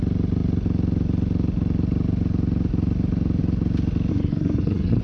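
Honda 4x4 ATV engine running hard at steady revs, under load as the quad churns through an icy mud hole. The engine note holds at one pitch throughout.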